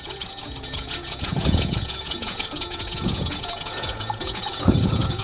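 Hand wire whisk beating a vinegar-and-olive-oil dressing in a glass measuring jug, the metal wires rattling against the glass in rapid, steady clicks as the oil is whisked in to emulsify the dressing.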